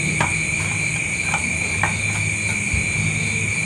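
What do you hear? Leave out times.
A cricket trilling steadily on one high note, with three faint clicks from handling the TV chassis wiring.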